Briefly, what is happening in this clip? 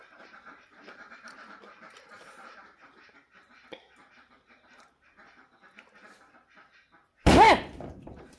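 A duck chattering in the background, a long, rapidly fluttering run of low calls, over faint clicks of eating.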